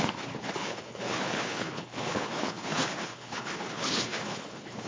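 Soft, irregular rustling and scuffing of a nylon rucksack being handled close to the microphone, in swishes about a second apart.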